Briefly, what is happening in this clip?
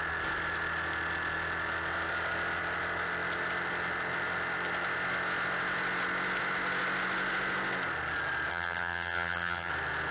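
Motorcycle engine running steadily while riding in heavy rain.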